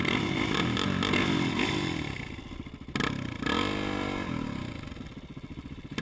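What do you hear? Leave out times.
Dirt bike engines running close by, revved up and down over and over.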